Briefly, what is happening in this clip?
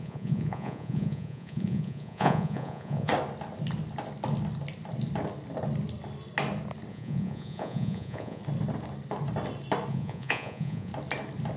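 Cashews and raisins frying in ghee in a steel kadai: a steady sizzling, bubbling sound with scattered sharp clicks, and a steel spoon stirring and scraping against the pan now and then.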